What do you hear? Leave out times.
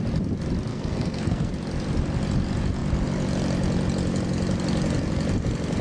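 Half-VW engine and propeller of a Legal Eagle ultralight running at taxi power.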